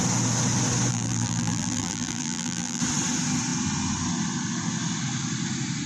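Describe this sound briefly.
Valtra N 154 tractor's diesel engine running under steady load while pulling an Amazone ADP seed drill combination, with the noise of the rotary harrow and packer roller working the soil.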